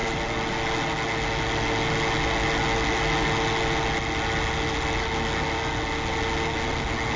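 Ultralight aircraft engine running at a steady cruise in flight, a constant drone heard over rushing air in the open cockpit.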